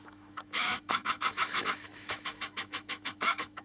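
Plastic crinkling and rustling in quick, irregular crackles as something is handled, starting about half a second in and stopping shortly before the end.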